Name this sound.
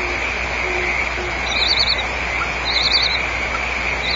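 animal calls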